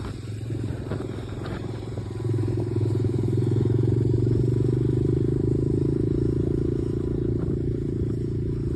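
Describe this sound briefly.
Dirt bike engine running steadily while riding.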